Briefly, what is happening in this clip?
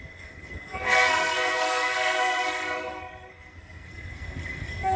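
ALCO diesel locomotive air horn sounding for the grade crossing in five blasts: two long, a short and a medium one.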